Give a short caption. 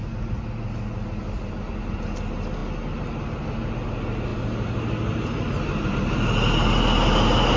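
A High Speed Train made up of a Class 43 diesel power car and Mark 3 coaches approaches and runs past.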